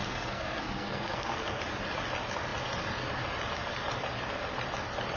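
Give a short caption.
HO-scale model freight cars rolling past on the track.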